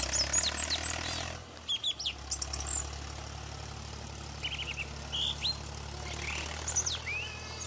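Tractor engine running with a steady low drone, with birds chirping in short scattered calls over it.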